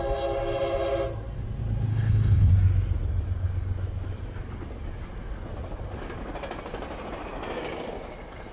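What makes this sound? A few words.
train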